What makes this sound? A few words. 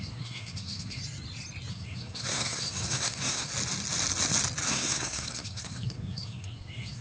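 plastic bag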